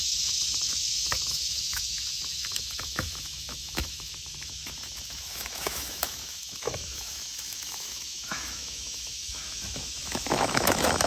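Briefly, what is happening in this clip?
A steady high-pitched drone of insects swells and eases in the woods. Over it come scattered small clicks and rustles as a knife cuts golden oyster mushrooms from a log and hands move through leaf litter.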